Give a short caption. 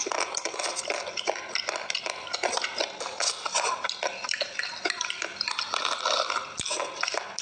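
Close-up wet chewing of a slate-pencil paste: a dense, continuous run of small sticky clicks and crackles.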